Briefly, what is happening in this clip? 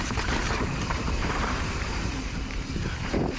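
Mountain bike riding down a dirt and rock trail: tyres crunching over gravel, stones and roots, and the bike clattering and rattling over the rough ground, with a steady low rumble of wind on the microphone.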